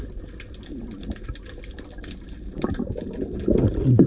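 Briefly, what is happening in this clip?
Muffled water sound heard by a camera underwater: sloshing and gurgling that rises and falls irregularly, with scattered small clicks and knocks.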